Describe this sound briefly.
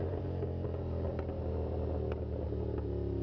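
CFMOTO 450SR parallel-twin motorcycle engine running on the move.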